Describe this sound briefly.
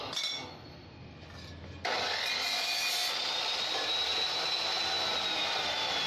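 Abrasive chop saw (cut-off machine) with a green abrasive wheel running and cutting steel pipe. It gives a steady whine that shifts in pitch.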